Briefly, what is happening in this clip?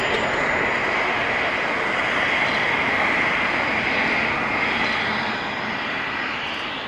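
Eurofighter Typhoon's twin Eurojet EJ200 turbofan engines running at taxi power as the fighter taxis on the ground.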